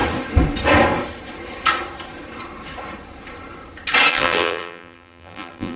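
A brad nailer firing once into wood trim: one short, loud hiss-and-bang about four and a half seconds in. Several lighter knocks and handling sounds come before it.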